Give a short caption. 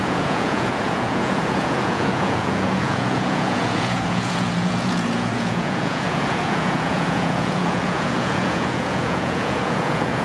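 Steady road traffic on a multi-lane road: cars passing with continuous engine and tyre noise, and a low engine hum swelling now and then as vehicles go by.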